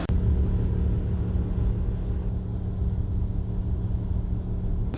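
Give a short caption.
A boat's outboard motor running at a steady speed, loud and even.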